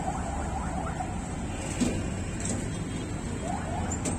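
Steady street traffic rumble, with a sharp tap about two seconds in and another near the end.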